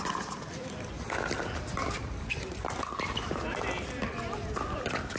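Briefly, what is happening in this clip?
Pickleball paddles hitting a plastic ball in play, a series of sharp pops at irregular intervals, over indistinct voices chattering in the background.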